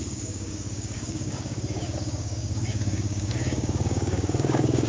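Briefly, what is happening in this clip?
An engine running nearby.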